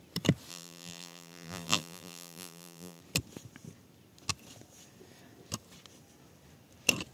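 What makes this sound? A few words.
pickaxe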